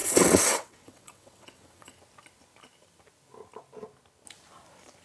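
Loud slurp of spicy black bean instant noodles lasting about half a second, then quiet chewing with faint wet clicks.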